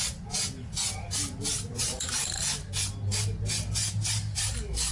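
Aerosol spray paint can hissing in rapid short bursts, about four a second, as paint goes onto a brake caliper.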